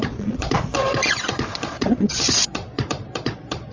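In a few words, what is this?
clicks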